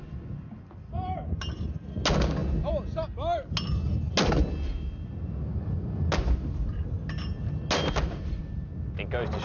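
A mortar firing repeatedly: about five sharp reports roughly two seconds apart, over a steady low rumble.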